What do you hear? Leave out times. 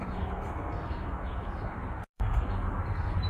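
Small birds chirping over a steady background rumble.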